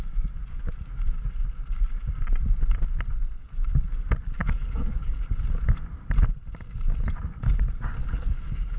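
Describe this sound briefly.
Mountain bike riding fast down a rough dirt and rock trail: wind buffeting the camera's microphone in a constant low rumble, with frequent sharp knocks and clatter as the bike and camera mount rattle over rocks and bumps.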